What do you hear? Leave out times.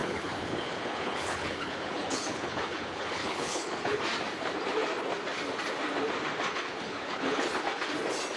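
Freight train of coal cars rolling past close by: a loud, steady rumble of steel wheels on rail with repeated clickety-clack over the rail joints.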